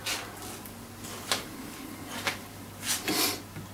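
Light handling noises at a painting desk: about half a dozen brief rustles and soft knocks as brush and tools are moved, over a faint steady low hum.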